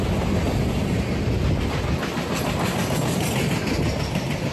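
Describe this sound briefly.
Freight cars of a CSX steel train, bulkhead flatcars loaded with steel, rolling past at speed: a steady heavy rumble with wheels clicking over the rail joints.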